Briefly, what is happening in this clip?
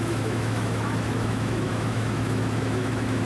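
Underground station platform ambience: a steady low hum with a faint steady tone, from a standing electric express train and the platform's machinery, with faint background voices.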